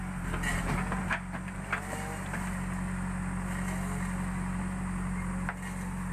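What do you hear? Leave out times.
JCB backhoe loader's diesel engine running steadily as the backhoe digs, with repeated knocks and clatter of the bucket striking soil and stones.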